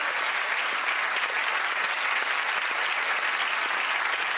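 Studio audience applauding steadily throughout, a dense, even clapping.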